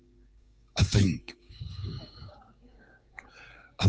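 A loud, sudden sneeze into a close microphone about a second in, in two quick bursts, followed by fainter scattered sounds.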